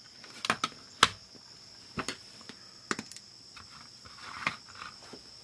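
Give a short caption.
Irregular small clicks, taps and rattles of a portable cassette player's plastic chassis and circuit board being handled and pressed back together, with a few sharper snaps.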